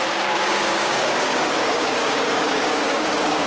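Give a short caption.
NASCAR stock cars' V8 engines running at speed on the track, a loud, steady din whose pitch shifts as cars go by.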